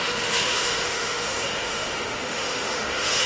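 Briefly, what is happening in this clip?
Large radio-controlled scale model Aérospatiale SA-319 Alouette III helicopter with a model turbine engine flying overhead.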